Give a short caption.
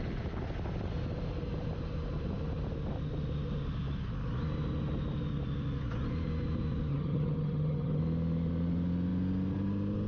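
Kawasaki Z900RS inline-four engine running with wind rush. Its note holds fairly steady for a while.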